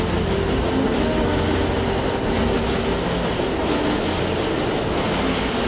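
Subway train running past close by in a tunnel, a steady rumble and rattle of wheels on rail with a wavering whine over it.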